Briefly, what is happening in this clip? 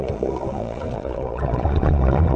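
Scuba diver breathing through a regulator underwater.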